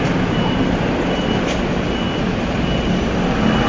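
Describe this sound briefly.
Steady low background rumble, with a faint high tone that pulses on and off at an even pace throughout.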